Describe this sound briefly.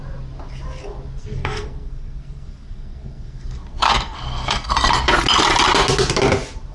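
Dishes clattering as a plate is fetched and set down on the gas stove.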